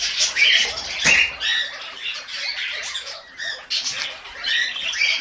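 Guinea pigs squeaking in a run of short, high-pitched calls, with a sharp click about a second in.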